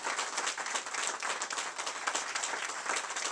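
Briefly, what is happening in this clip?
Audience applauding, many hands clapping steadily at once.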